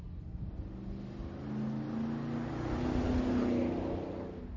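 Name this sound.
truck exhaust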